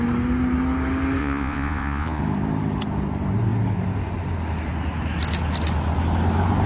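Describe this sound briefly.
Sports car engines driving past.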